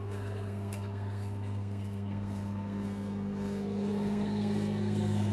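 An engine running with a steady low hum, its pitch shifting slightly and growing louder over the last couple of seconds.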